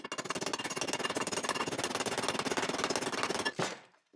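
A brass hammer tapping rapidly and continuously on a frozen Wiseco main bearing, driving it into the heated aluminium crankcase half of a 1998 Honda CR125R. The tapping lasts almost four seconds and ends with one harder strike as the bearing seats.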